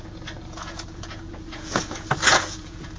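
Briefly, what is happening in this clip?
Handling noise from a handheld camera being moved around: scratchy rubbing and scattered light clicks.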